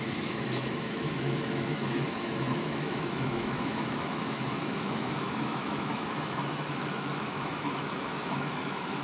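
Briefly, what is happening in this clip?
Metre-gauge Rhaetian Railway train on the Bernina line rolling past on a tight curve, its wheels squealing in two long, high-pitched tones.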